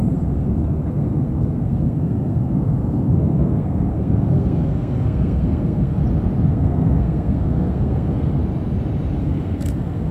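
Tajogaite volcano on La Palma erupting, a steady deep roar from its vent fountaining lava and ash.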